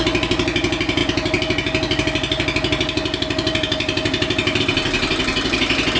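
Turbocharged, fuel-injected Predator 420cc single-cylinder engine running steadily at idle, with a rapid, even pulse of firing strokes.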